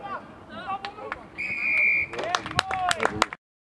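Rugby referee's whistle, one steady blast of under a second, followed by a flurry of sharp claps and shouting voices from spectators. The sound cuts off suddenly just before the end.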